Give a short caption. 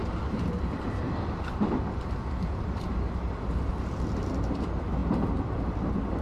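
Cabin sound of a Nishitetsu Tenjin Ōmuta Line limited express train running: a steady low rumble of wheels on rails, with scattered faint clicks.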